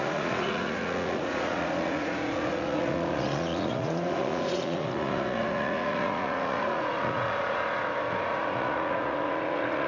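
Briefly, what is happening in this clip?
Plymouth Duster drag car's engine rumbling and revving at the starting line.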